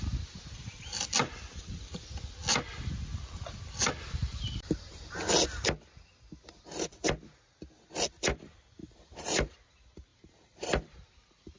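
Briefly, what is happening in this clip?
A blade chopping into wood, one sharp stroke at a time.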